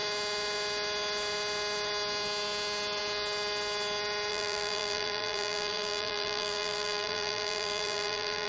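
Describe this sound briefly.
Steady electrical hum and whine: a stack of unchanging tones over a light hiss, with no rise, fall or rhythm.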